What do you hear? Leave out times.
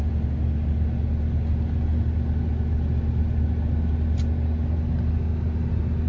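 Steady in-cabin drone of a car driving on a paved road: engine and tyre noise heard from inside the car.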